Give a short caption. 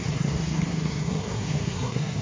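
A steady low motor hum under a loud, even hiss, running unchanged throughout.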